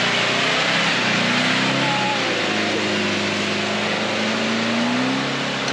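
Four-wheel-drive engine working hard while towing a twin-axle caravan through deep mud, the revs rising twice in long pulls and easing off near the end, over a steady rushing noise.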